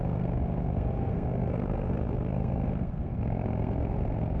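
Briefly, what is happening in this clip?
Harley-Davidson V-twin motorcycle engine running steadily while riding along at road speed.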